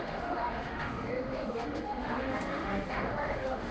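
Indistinct chatter of several people talking at once, a steady mix of overlapping voices with no single clear speaker.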